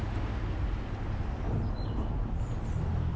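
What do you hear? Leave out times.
A car driving on a wet road in the rain: a steady low engine hum that shifts pitch several times as the speed changes, over a continuous hiss of tyres and rain.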